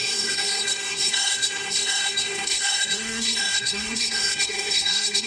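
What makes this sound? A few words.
CNC router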